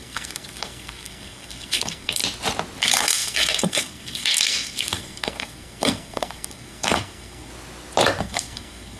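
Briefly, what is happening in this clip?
Glossy avalanche slime being stretched, folded and poked by hand, giving irregular sticky crackles and sharp pops.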